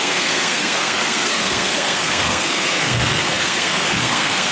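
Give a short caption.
Steady rushing water noise, an even hiss with no break, with a few soft low knocks now and then.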